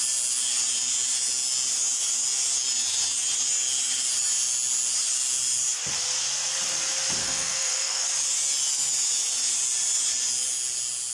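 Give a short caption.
Angle grinder running continuously on steel square tube, a loud high hiss over a faint motor hum.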